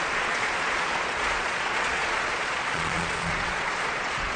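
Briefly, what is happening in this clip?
Audience applauding steadily.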